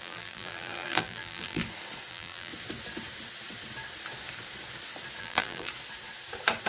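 Diced red onion sizzling steadily in a frying pan. A few sharp knocks of a knife cutting through a block of butter and striking a wooden cutting board, the clearest about five and a half and six and a half seconds in.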